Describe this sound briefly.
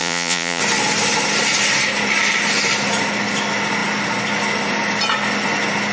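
Metal-spinning lathe running with a steady low hum while a long lever-held spinning tool rubs against the turning sheet-metal dish, a continuous hissing scrape.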